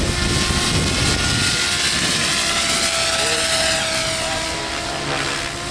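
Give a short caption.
SAB Goblin 700 electric radio-controlled helicopter in flight: a steady whine from its motor and rotor blades that rises and falls in pitch as it manoeuvres overhead.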